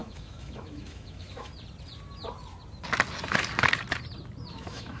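Live freshwater fish thrashing and slapping on a banana leaf in a loud flurry of rapid strokes about two and a half seconds in, lasting about a second. Behind it, chickens cluck and many short high chirps repeat.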